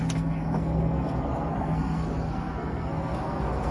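A parked car's engine idling steadily, heard from inside the cabin as an even low hum.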